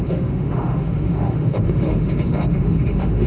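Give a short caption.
Steady low rumble of engine and tyre noise inside a moving car's cabin, with some soft talk over it.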